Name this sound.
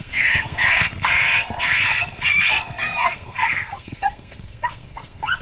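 canine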